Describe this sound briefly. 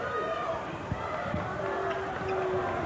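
Live basketball game sound in an arena.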